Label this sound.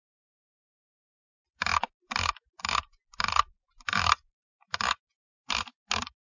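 mouse scroll wheel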